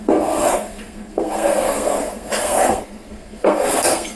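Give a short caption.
Chalk on a blackboard: several short, sharp taps and strokes as letters are written.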